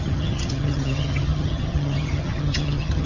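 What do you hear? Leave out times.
Birds chirping and trilling over a steady low rumble of outdoor background noise, with a few faint clicks.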